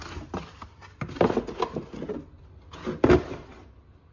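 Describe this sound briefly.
Unpacking noises: a molded paper-pulp packaging insert scraping and knocking against the cardboard box, plastic wrapping crinkling, and the plastic and metal parts of a Magic Bullet blender set being handled and set down on a table, in irregular bursts with sharp clicks.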